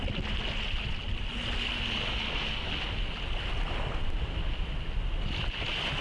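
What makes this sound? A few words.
waves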